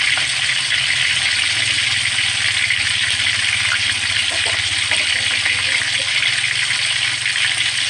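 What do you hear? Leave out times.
Milkfish pieces frying in hot oil in a steel wok: a steady sizzle with fine crackling throughout, over a faint low hum.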